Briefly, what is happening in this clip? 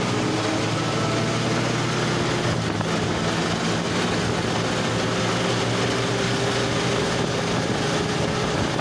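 Small motorcycle engine running steadily while riding along a road, its pitch rising and falling slightly, with wind noise on the microphone.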